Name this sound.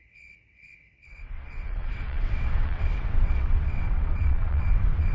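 cricket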